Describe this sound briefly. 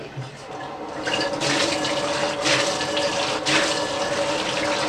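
A sharp click.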